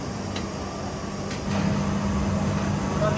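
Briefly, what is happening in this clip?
Large mechanical stamping press running with a steady hum.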